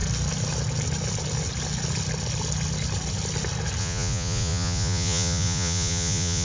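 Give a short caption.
Water running steadily from an open outdoor PVC standpipe tap and splashing onto the ground.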